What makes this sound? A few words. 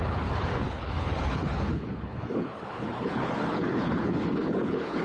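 road traffic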